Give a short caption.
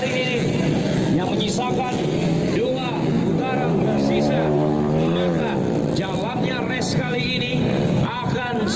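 Motocross dirt bike engines revving up and down as the bikes race around the dirt track, the pitch rising and falling continuously.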